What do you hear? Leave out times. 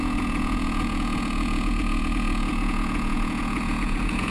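Yamaha YZ250 two-stroke dirt bike engine running under way, heard from the rider's helmet.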